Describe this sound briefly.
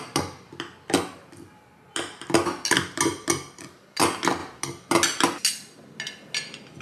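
Two table knives cutting butter into flour in a ceramic bowl.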